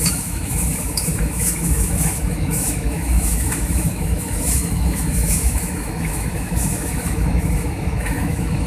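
Steady cabin noise inside a jet airliner flying low on its descent to land: a deep rumble of engines and airflow with a high hiss over it.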